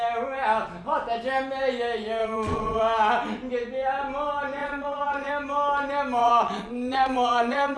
Ziya Gökalp, Kılıçı Sk., Sur/Diyarbakır, Turkey - Kurdish singers at the Dengbêj house, Diyarbakır, Turkey
Kurdish traditonal dengbêj singers recorded at the Dengbêj House (Dengbêj Evi), Diyarbakır, Turkey.
Güneydoğu Anadolu Bölgesi, Türkiye